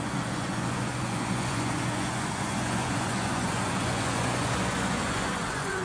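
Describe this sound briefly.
Jeep Wrangler TJ's engine running at low speed as it crawls over dirt mounds, getting louder as it approaches and drives close past.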